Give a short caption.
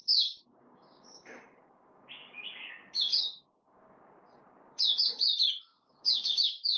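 Caged bulbul singing.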